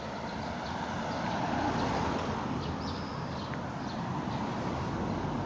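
A car driving past on the street close by, its engine and tyre noise swelling about one and a half seconds in and then easing, over steady traffic noise. A few short high chirps sound above it.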